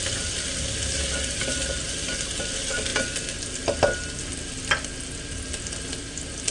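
Chopped onion frying in oil in an aluminium pressure cooker over a high gas flame: a steady sizzle as the onion browns. A few sharp clicks and scrapes of a spoon against the pot come in the middle as it is stirred, and the sizzle eases a little toward the end.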